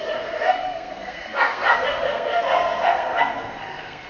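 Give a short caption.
An animal's long, wavering, high-pitched whining cries, three in a row with short pauses between them. A low thump comes just before the first cry.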